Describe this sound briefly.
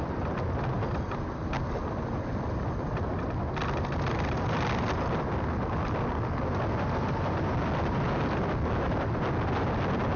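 Loud, steady wind buffeting the microphone over the tyre and road rumble of a Gtech Z9 electric scooter riding along a paved road.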